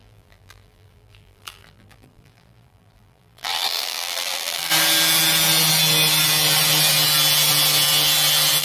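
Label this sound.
angle grinder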